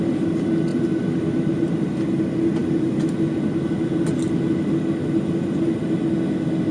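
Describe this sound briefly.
Jet airliner cabin noise while taxiing: the engines run at idle with a steady low hum and faint high-pitched tones over a constant rush of air.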